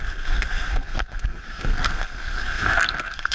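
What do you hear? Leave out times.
A camera strapped to a dog's back picks up knocks and jolts as the dog moves over gravel.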